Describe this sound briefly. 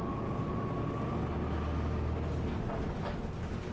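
Cabin of a 2011 NABI 40-SFW transit bus in motion: the Cummins ISL9 inline-six diesel engine running with its radiator fan on, over steady road and body noise.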